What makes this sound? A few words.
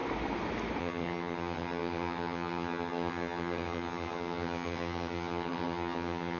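traffic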